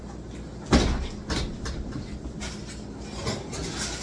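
Kitchen clatter as a glass baking dish is taken out of an oven: one sharp knock about a second in, then several lighter knocks and clicks.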